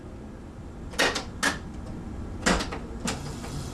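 Cassette deck transport keys on a boombox being pressed: three sharp mechanical clicks and a fainter fourth near the end.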